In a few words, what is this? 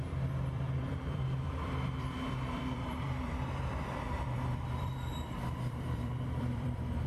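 diesel locomotive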